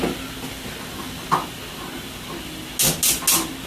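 A gas stove burner being lit: three sharp igniter clicks about a quarter second apart, about three seconds in, with low room tone around them.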